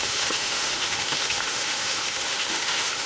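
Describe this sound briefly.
Masala-marinated quail deep-frying in hot oil in an aluminium kadai: a steady, dense sizzle of bubbling oil with scattered crackles.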